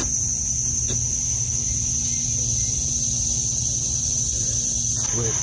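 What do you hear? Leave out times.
Steady chorus of insects, a continuous high-pitched drone, with two sharp clicks late on.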